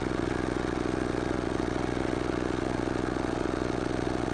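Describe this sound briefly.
Riding lawn mower's small single engine running steadily while the mower is driven, with no cutting deck fitted.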